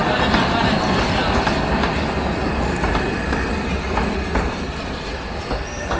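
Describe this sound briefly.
City tram passing close by on street rails, fading in to a heavy rumble of wheels and motor with a thin whine over it.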